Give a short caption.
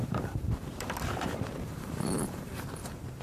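Rustling and handling noises as a spare pair of socks is fetched.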